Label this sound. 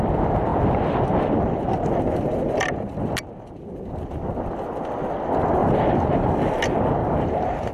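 wind noise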